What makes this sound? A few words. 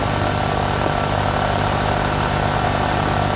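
camcorder noise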